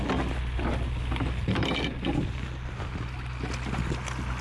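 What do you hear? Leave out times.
A steady low motor hum, with scattered short knocks and clatters over it.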